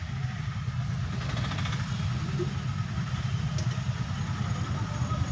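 Engine of the vehicle carrying the camera, running at low speed in street traffic: a steady low rumble heard from inside the cabin.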